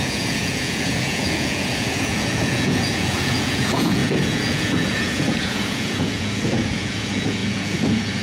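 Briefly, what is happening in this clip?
ER9T electric multiple unit pulling into a station.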